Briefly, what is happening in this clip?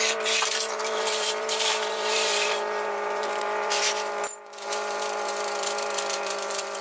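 Scattered metal clinks, rattles and knocks from shop work on an engine and a steel engine hoist, over a steady droning hum.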